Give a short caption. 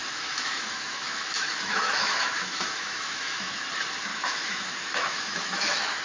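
Onions and ginger-garlic paste frying in hot oil in a pan, sizzling steadily.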